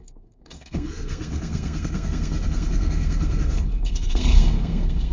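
Volkswagen Gol's carburetted 1.6 CHT four-cylinder engine being started from cold: a short crank, then it catches about a second in and settles into a steady run, with a brief rise in revs near the end.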